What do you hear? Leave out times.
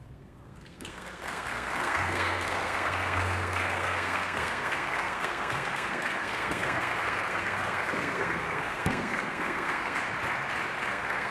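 Audience applauding.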